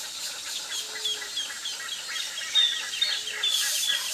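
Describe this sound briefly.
Forest ambience.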